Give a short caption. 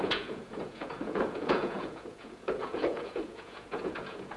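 Two men fistfighting.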